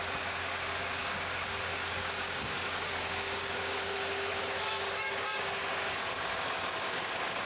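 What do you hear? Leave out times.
Scania truck's diesel engine idling steadily.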